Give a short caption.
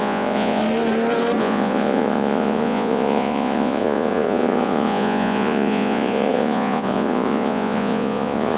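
Several Moto2 race bikes, with Triumph 765 cc three-cylinder engines, accelerating hard and changing up through the gears as they pass on track. Many rising engine notes overlap and cross one another, each climbing, breaking off at a shift and climbing again.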